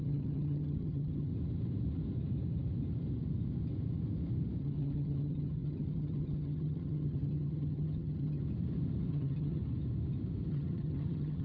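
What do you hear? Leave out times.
Jet airliner on its takeoff roll, heard inside the cabin: the engines at takeoff power and the runway rumble make a loud, steady, deep rumble.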